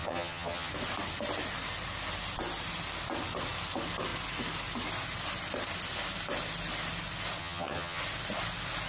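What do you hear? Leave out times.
Onion, tomato and spice masala frying in a nonstick pan: a steady sizzle, broken by scattered taps and scrapes of a wooden spatula stirring it.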